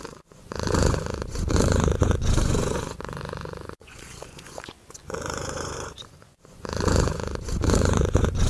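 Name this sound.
cat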